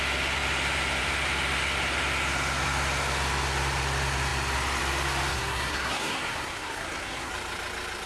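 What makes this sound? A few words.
wheel loader engine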